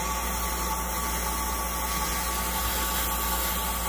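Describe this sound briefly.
Sandpaper pressed by hand against a wooden pen blank spinning on a lathe mandrel: a steady hiss over the lathe's motor hum.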